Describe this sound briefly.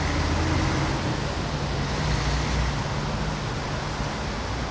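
Steady rain falling, with vehicles passing on a wet street.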